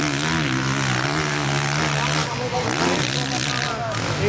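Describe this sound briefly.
MX1 motocross motorcycle engines revving hard and backing off over and over as the bikes race the sand track, the pitch repeatedly rising and falling.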